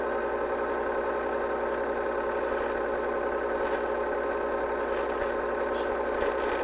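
Film projector running during a home-movie transfer, a steady mechanical whir with a constant low hum underneath.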